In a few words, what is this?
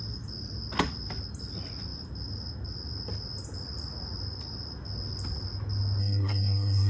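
insect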